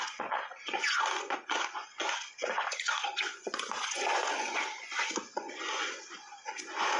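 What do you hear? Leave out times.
Close-miked crunching and chewing of soft refrozen shaved ice coated in matcha powder, a run of irregular crisp crackles and clicks.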